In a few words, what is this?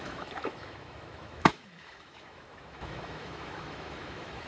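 spear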